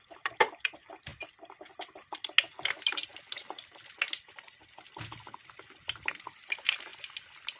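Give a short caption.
Triangular dough pastries deep-frying in oil in a pot, the oil sizzling with fine crackles and pops.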